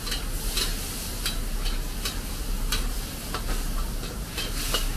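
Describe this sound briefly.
Stir-frying in a wok: a metal spatula scrapes and clinks against the pan in quick, irregular strokes while the food sizzles, over a steady low rumble.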